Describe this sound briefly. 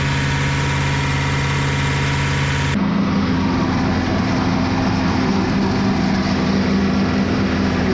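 Compact tractor engine running steadily under load.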